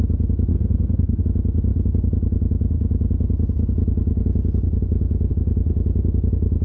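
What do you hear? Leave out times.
Side-by-side UTV engine heard from inside the cab.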